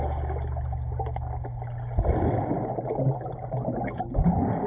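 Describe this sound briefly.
Muffled underwater pool sound.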